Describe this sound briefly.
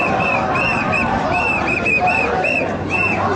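A marching crowd of demonstrators, with many voices talking and shouting at once.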